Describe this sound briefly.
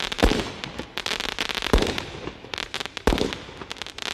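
Black Cat '25 Zombies' 25-shot firework cake firing.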